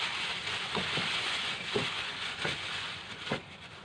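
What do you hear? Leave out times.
Plastic bag crinkling and rustling as it is handled over a stainless-steel sink, with several sharp knocks of a steel bowl against the sink.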